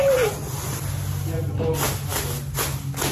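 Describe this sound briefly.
A large clear plastic bag crinkling and snapping as it is shaken and handled.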